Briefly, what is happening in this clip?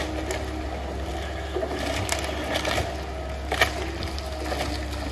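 Tigercat 822D tracked harvester's diesel engine running steadily under a series of sharp cracks and snaps of wood as its Tigercat 570 harvesting head works a tree stem and its branches.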